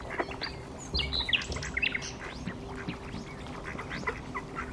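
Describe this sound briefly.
A flock of mandarin ducks calling, many short, high, squeaky and whistling calls overlapping.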